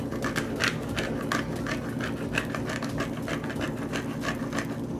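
Hand pepper grinder being twisted, cracking peppercorns with rapid, even grinding clicks, several a second.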